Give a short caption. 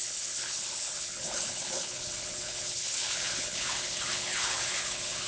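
CNC plasma cutter torch hissing steadily as it cuts 3/16-inch steel plate: the arc and compressed-air jet.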